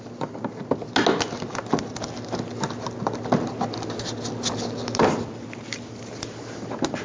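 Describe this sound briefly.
Plastic push-pin retainer clips on a car's bumper underside and wheel-well liner being pried out with clip removal pliers: scattered, irregular sharp clicks and snaps of plastic and pliers.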